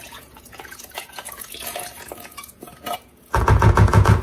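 Water poured from a tomato soup can into a mixing bowl, with a spatula scraping and clicking inside the metal can to rinse out the leftover soup. Near the end comes a rapid run of about ten loud knocks.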